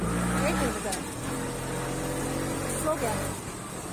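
A motor vehicle's engine running with a steady low hum that drops away about three and a half seconds in, with brief bits of people's voices over it.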